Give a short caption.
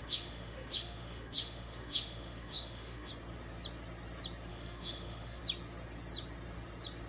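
A domestic chick peeping while held in a South American rattlesnake's jaws.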